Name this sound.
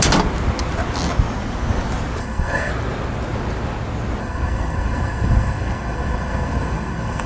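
van door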